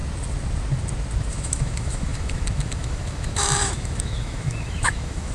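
A crow gives one short, hoarse caw about three and a half seconds in, against faint ticking of crows' beaks picking peanuts from a hand.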